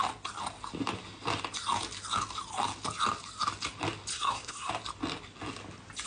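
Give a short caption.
Hard ice cubes being bitten and crunched between the teeth.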